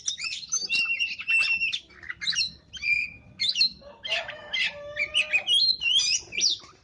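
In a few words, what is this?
magpie-robin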